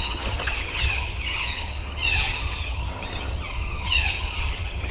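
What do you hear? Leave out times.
Several birds chirping and trilling, over light water sounds from canoe paddling.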